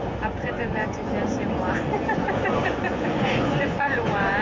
Near Schaerbeek, telephone conversation in the train